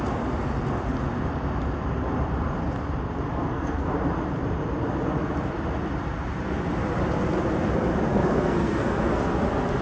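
Business jet flying overhead and away, a steady, low jet engine rumble.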